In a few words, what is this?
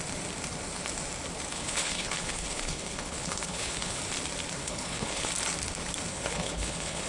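crackling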